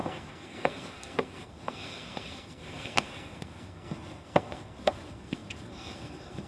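Plastic squeegee being stroked over wet paint protection film on a painted steel bumper: faint rubbing and scraping with a few scattered sharp clicks.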